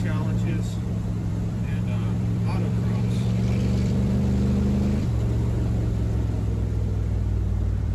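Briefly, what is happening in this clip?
A 1982 Ford F-150's 302 V8 pulling the truck along, heard from inside the cab. The engine note climbs slowly and drops back sharply a few times, with a dip and a rising sweep early on. Some light rattles come through over it.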